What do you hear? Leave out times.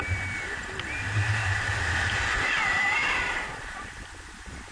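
Wind rushing over the camera microphone in paraglider flight.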